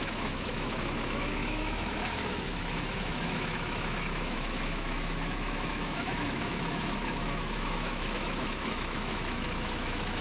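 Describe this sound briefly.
Sonalika 750 DI tractor's diesel engine running steadily.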